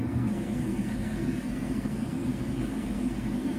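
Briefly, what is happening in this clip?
Ship's engine running steadily: an even, low drone with no change in pitch.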